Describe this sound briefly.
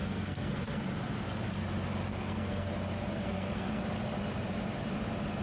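A steady low machine hum.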